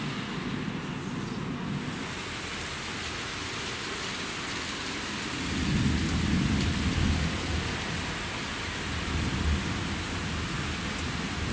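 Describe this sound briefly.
Thunderstorm: rolls of thunder rumbling under steady rain.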